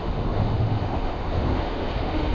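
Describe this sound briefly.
KTM trail motorcycle running along a dirt track, its engine noise mixed with wind rushing over the microphone in a steady, dense rumble.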